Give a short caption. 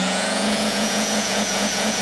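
Cummins turbo-diesel in a Chevelle idling with a steady low rumble.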